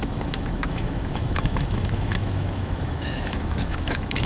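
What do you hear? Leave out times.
Handling noise on a phone's microphone: a steady low rumble with many scattered light clicks and rattles as the phone is held and worked.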